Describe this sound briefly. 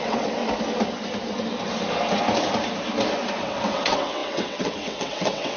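N-scale model train running on the layout.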